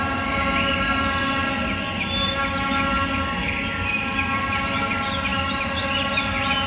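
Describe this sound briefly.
Backing track over the stage PA: a sustained chord of many held tones that does not change.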